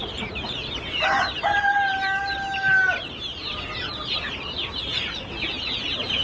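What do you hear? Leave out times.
A flock of young chickens in a wire cage peeping continuously with many short, high, falling chirps.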